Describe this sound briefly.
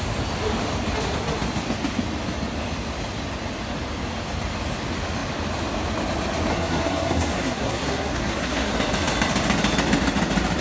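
Freight train of double-stack container well cars and autorack cars rolling past close by: a steady rumble and rattle of steel wheels on the rails, with scattered clacks.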